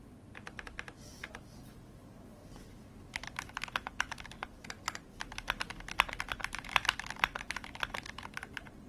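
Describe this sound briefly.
Typing on a 60% mechanical keyboard built with vintage Cherry MX Black linear switches and tall sculpted MT3 keycaps: a steady stream of key presses.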